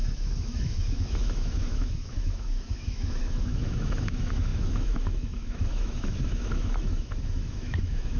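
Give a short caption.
Mountain bike rolling fast down a dirt trail: tyre rumble and wind buffeting the microphone, with scattered rattles and clicks from the bike over bumps.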